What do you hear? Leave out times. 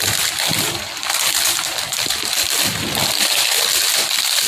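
Stir-fried mung bean sprouts, tofu and pork cracklings sizzling in a hot metal wok, a steady crackling hiss.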